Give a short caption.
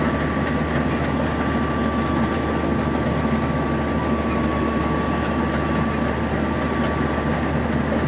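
Rice combine harvester running steadily: a constant engine drone with a steady high whine over it.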